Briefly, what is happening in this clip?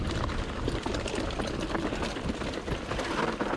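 Wind buffeting the onboard camera's microphone over the running noise of the moving vehicle, with scattered light knocks.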